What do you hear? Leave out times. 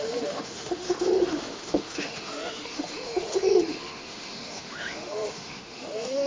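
Domestic pigeons cooing over and over, each coo a short call that rises and falls in pitch.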